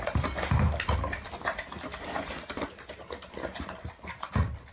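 A dog eating from a stainless steel bowl: quick, irregular crunching and clinking of food and metal, with a few louder knocks about half a second in and near the end.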